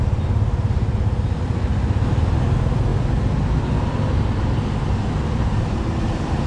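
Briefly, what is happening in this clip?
Steady road-traffic noise of passing vehicles, with a constant low rumble.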